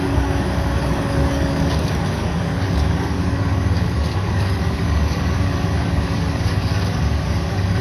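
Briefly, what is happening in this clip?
John Deere 9600 combine harvesting corn: its diesel engine and threshing machinery make a steady, unbroken drone.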